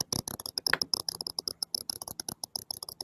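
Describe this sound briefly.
Constant, rapid ticking interference on a microphone feed, a weird, almost cricket-like ticking over a faint high whine.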